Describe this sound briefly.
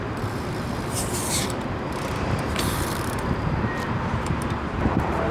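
BMX bike tyres rolling and scuffing on concrete, with a couple of brief hissing scuffs, under wind rumbling on the microphone.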